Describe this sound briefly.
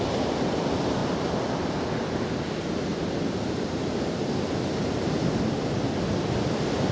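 Sea surf breaking and washing up a sandy beach as a continuous rush of water.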